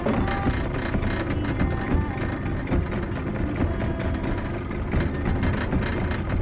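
Spinning fishing reel being cranked steadily, its gears and line roller turning as the line is wound in from a squid jig, over a low steady rumble.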